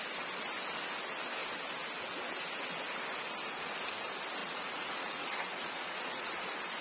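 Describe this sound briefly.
Forest stream flowing, a steady even rush of water with an unchanging high hiss on top.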